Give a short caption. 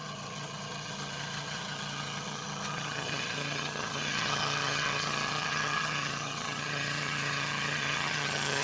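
Small engine of a walk-behind power cultivator running under load as it tills soil. The sound is continuous, swelling and easing slightly in loudness as it works.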